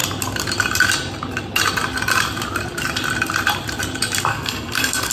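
A metal straw stirring iced coffee in a glass jar, with a quick, uneven run of light clinks as the straw and ice cubes knock against the glass.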